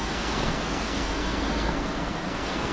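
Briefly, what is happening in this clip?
McLaren 720S's twin-turbo V8 idling steadily.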